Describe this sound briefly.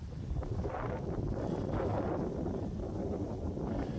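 Strong wind buffeting the microphone.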